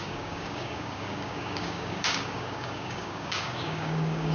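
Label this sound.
wire stripping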